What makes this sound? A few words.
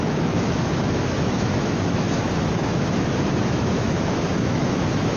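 room tone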